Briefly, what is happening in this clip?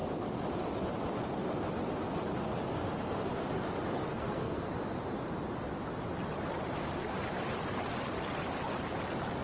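Small ocean waves breaking and washing up a sandy shore.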